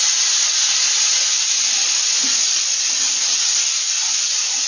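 Freshly added tomato puree sizzling in hot oil in a pan while being stirred with a wooden spatula: a loud, steady hiss of the masala frying.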